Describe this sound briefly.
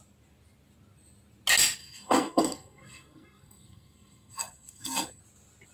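A metal spoon scrapes and taps inside a stainless-steel mixer-grinder jar as thick banana puree is scraped out. After a pause come three sharp clinks and knocks of kitchenware being handled.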